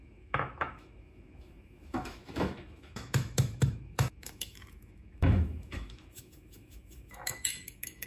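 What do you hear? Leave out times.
Ceramic plate and utensils clinking and knocking on a marble countertop: a string of separate clicks and clunks.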